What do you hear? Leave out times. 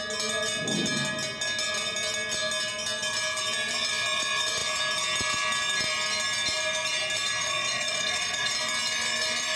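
Temple bells ringing continuously as a dense, steady wash of many ringing tones at one even loudness.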